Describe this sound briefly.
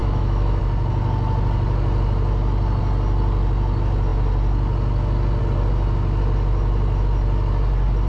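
Kubota tractor's diesel engine running steadily with the PTO-driven air-blast orchard sprayer working behind it, heard from inside the cab: an even, unbroken drone.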